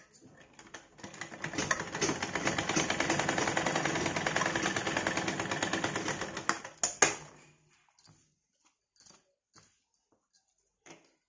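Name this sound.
sewing machine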